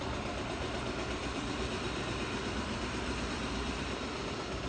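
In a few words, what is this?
traffic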